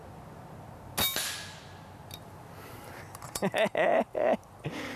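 Integrally suppressed Airforce Condor SS .25-calibre air rifle firing once: a single sharp crack about a second in with a short ringing tail. A few shorter sounds follow a couple of seconds later.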